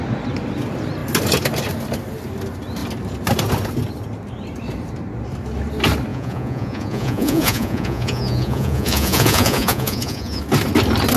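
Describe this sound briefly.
Domestic pigeons cooing in a loft, low and repeated, with several sudden louder flurries of wing flapping and rustling as the birds are disturbed and handled.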